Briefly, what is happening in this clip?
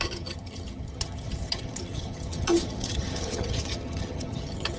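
Hand-held wire brush scrubbing a metal coolant passage on a Volvo B5 bus engine: a run of quick rasping strokes, scouring off dark deposits and old gasket residue to leave a clean, flat sealing surface.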